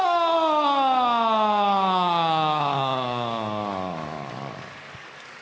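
A ring announcer's voice drawing out a fighter's name in one long call that slides steadily down in pitch over about five seconds and fades away.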